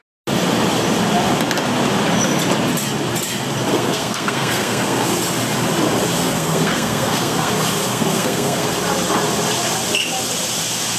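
Steady hiss of a busy kitchen, with people talking in the background.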